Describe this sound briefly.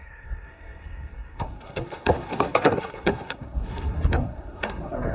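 Wind buffeting the microphone in low, rumbling gusts, broken by a few loud sudden noises.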